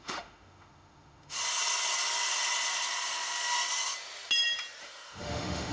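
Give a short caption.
A few short knocks.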